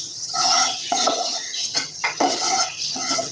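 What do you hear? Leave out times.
Spatula scraping and tapping on a nonstick frying pan in irregular clicks as fried cashews are lifted out, over the hiss of hot ghee sizzling.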